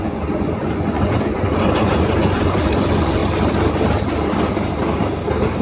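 Combine harvester running while unloading wheat grain through its unloading auger into a trailer: a steady, loud mechanical din with a deep engine hum.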